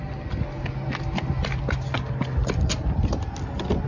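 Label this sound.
footsteps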